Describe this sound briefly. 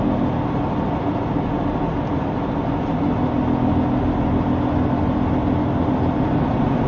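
JR Shikoku 2000 series diesel railcar heard from inside the carriage as it pulls away.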